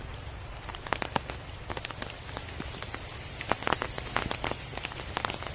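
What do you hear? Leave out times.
Steady rain falling.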